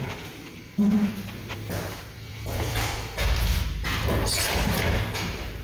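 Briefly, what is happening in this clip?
An interior door being opened: its lever-handle latch is released and the door is pushed open.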